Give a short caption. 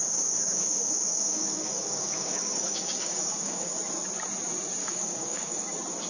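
Steady high-pitched insect buzzing, the loudest sound.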